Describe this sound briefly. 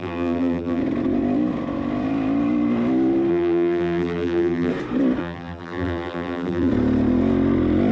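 Off-road motorcycle engine ridden hard in a sprint enduro race. It revs up over and over as the throttle is opened and shut through the terrain.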